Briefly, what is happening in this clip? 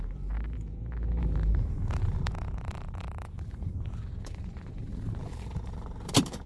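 Low, steady rumble inside a car cabin, engine and road noise.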